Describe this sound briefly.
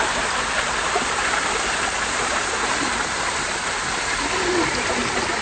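Shallow mountain stream rushing over flat rock, a steady hiss of flowing water.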